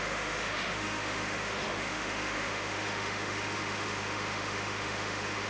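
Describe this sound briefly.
An engine idling steadily: an even, unchanging hum with a few faint clicks.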